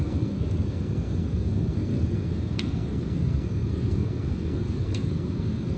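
A steady low rumble with a few faint, light clicks scattered through it.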